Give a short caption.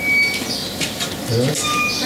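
A few short, high bird chirps.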